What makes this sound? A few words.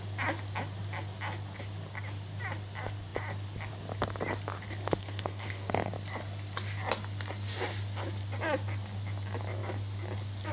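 puppies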